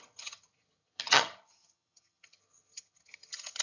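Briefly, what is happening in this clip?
Clear plastic shrink-wrap on a deck of trading cards being slit with a utility knife and pulled off: irregular crinkling and tearing, with a few sharper, louder snaps.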